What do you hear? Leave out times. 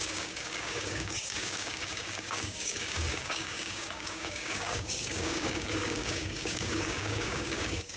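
Bare hands squeezing and crushing reformed gym chalk blocks and loose chalk powder: continuous soft crunching and crumbling with many small crackles.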